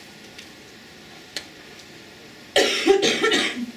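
A person coughing, a short run of rough coughs lasting about a second, near the end.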